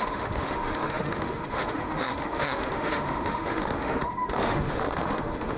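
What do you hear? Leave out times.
Kona mountain bike ridden fast over a rough dirt trail dusted with snow and leaves: continuous tyre rumble.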